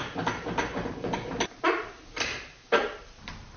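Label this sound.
bench vise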